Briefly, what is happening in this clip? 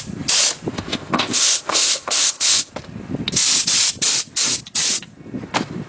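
A small hand brush scrubbing an engine piston.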